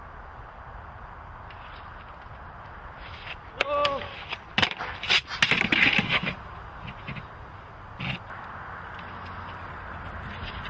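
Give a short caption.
Outdoor snowboarding sound.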